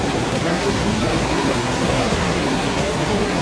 The sea and the fountain